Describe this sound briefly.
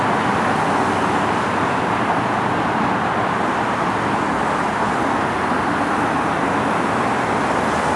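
NJ Transit Arrow III electric multiple-unit train approaching and pulling into the station with a steady rumble.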